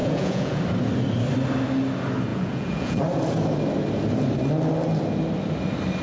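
Classic car engine running and being revved as the car pulls away, its pitch rising and falling a few times.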